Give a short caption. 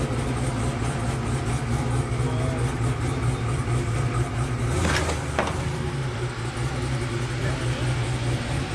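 Hennessey Venom F5's twin-turbo V8 idling with a steady low rumble.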